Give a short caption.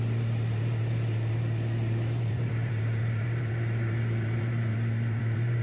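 Aircraft engine running steadily, heard inside the cabin as a loud, even low hum with a rushing hiss of airflow over it.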